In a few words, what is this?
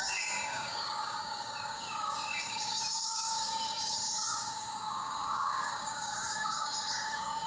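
bird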